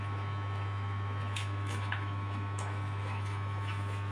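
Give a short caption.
Close-miked eating by hand: soft scattered chewing and mouth clicks over a steady electrical hum.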